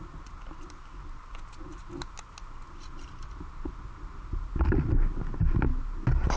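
A landed fish flapping on concrete: faint scattered ticks, then about two thirds of the way in a run of loud, irregular thumps and slaps.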